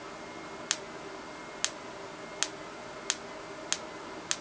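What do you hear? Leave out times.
Xenon flash tube in a high-voltage photoflash circuit, triggered by an SCR from a unijunction oscillator, firing with a sharp tick at each flash.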